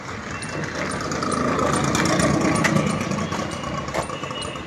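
An engine running, swelling over about two seconds and then fading away, with a steady thin whine through it. A single sharp click about two and a half seconds in.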